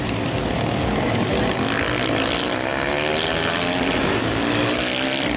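Several small supermoto motorcycle engines revving up and easing off as the bikes take the corners of a tight circuit. Their pitches rise and fall and overlap.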